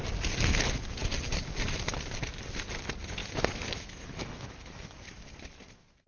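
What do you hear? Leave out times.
Nylon tent fabric flapping and snapping in strong gusting wind, heard from inside the tent.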